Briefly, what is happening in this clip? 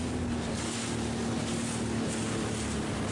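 Motorboat's outboard engine running steadily.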